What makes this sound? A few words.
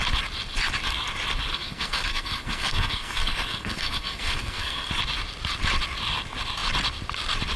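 footsteps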